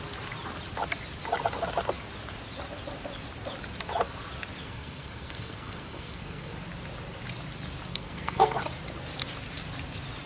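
Chickens clucking in short, scattered calls, a small cluster about one and a half seconds in and the loudest about eight and a half seconds in, over a quiet background.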